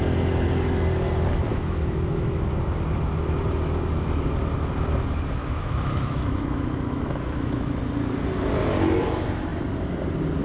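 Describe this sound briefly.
Honda Zoomer-X scooter's engine running as it rides along a city road, its drone rising and falling in pitch with speed, over steady surrounding traffic noise.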